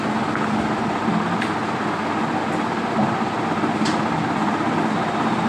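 Steady background noise, like a running fan, with a few faint ticks.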